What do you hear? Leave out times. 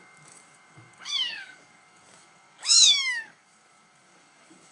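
Bengal kitten mewing over and over.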